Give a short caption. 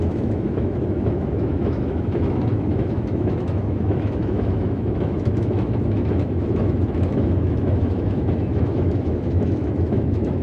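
LMS 8F 2-8-0 steam locomotive chuffing.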